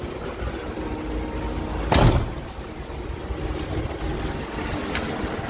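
Scania R truck's cab door shut with a single heavy thud about two seconds in, over a low rumble of wind on the microphone.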